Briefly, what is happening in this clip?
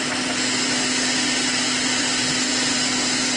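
Hot air rework station blowing a steady stream of hot air through its nozzle, with a steady hum, as it heats a MOSFET on an engine control unit circuit board to melt its solder for removal.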